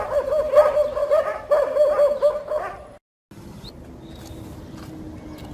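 Egyptian street dogs (baladi dogs) barking and yelping rapidly, several high calls a second, for about three seconds. The barking then cuts off abruptly, leaving a faint steady low hum.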